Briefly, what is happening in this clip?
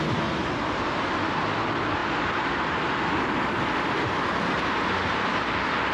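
Steady rush of road traffic on a city street, growing slowly louder.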